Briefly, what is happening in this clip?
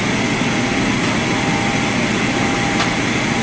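Steady distant rumble of heavy diesel construction machinery, a hydraulic excavator and dump trucks working in an excavation pit, mixed with city traffic, with a faint steady whine and a few faint knocks.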